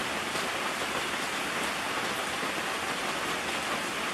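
Rain falling steadily on a fabric tent canopy, an even hiss with no breaks.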